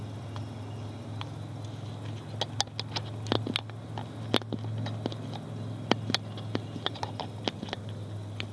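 Irregular crackles and snaps of dry leaves and twigs underfoot, footsteps through forest leaf litter, starting about two and a half seconds in, over a steady low hum.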